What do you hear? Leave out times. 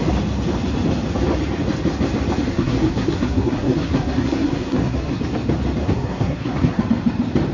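A large railroad turntable rotating, its machinery and wheels making a steady rumble with small irregular knocks.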